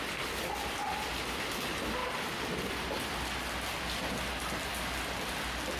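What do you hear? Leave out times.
Steady, even hiss of noise with a few faint brief sounds scattered through it, and a low hum beneath.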